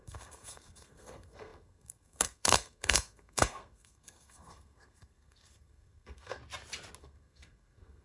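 Thin, crispy grilled fish-cake cracker sheet handled and broken by hand. It crackles at first, then gives four sharp snaps about two and a half to three and a half seconds in as a piece breaks off, and crackles again near the end.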